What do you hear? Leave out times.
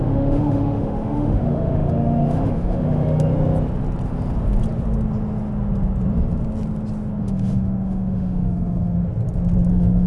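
Dodge Challenger SRT Hellcat Redeye's supercharged 6.2-litre V8 running continuously under way on a wet track, its engine speed drifting gently up and down.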